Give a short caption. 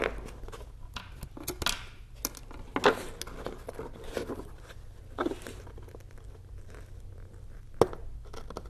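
Razor blade scraping and cutting the old thread wrap off a bamboo fly rod guide: irregular small scrapes, crackles and sharp clicks, close up.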